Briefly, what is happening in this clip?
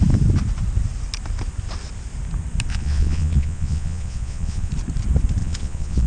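Wind buffeting the microphone, a loud uneven low rumble, with a few faint clicks of hard plastic parts as a 3D-printed mount is fitted to a small drone.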